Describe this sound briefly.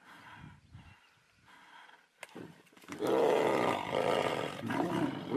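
Two tigers fighting, snarling and roaring.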